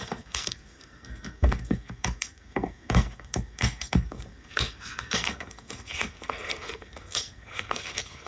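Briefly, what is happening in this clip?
Clear plastic binder pocket sleeves crinkling and rustling as photocards are slid in and pages are handled, with many small irregular clicks and scrapes of card against plastic.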